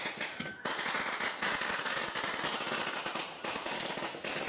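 A string of firecrackers going off in a rapid, dense run of sharp bangs, one cracker after another along the fuse, with only the briefest breaks.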